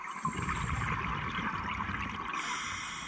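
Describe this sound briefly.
Scuba diver breathing through a regulator underwater.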